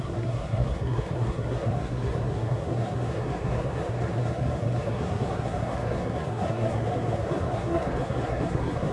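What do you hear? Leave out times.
EMD SD9 locomotive's 16-cylinder 567C two-stroke diesel engine catching on start-up.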